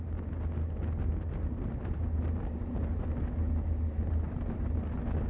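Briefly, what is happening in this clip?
Wind rushing over the microphone of a camera riding on a racing bicycle at speed, a steady low rumble mixed with tyre and road noise and light scattered ticks and rattles.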